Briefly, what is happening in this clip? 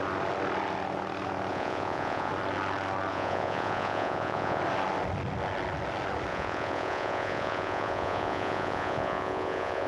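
Hughes 500-series helicopter flying in and landing, its rotor and turboshaft engine running the whole time. A loud, steady drone whose tones shift in pitch as it approaches and settles on the ground.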